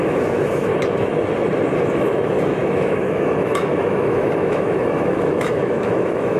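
Two-burner gas forge running with a steady burner roar, with a few faint clicks.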